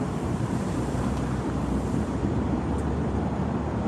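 Steady city street ambience: road traffic heard as an even low rumble and hiss, with no distinct events.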